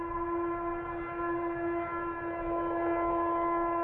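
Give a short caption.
Western Maryland 1309's steam whistle, on an articulated steam locomotive, blowing.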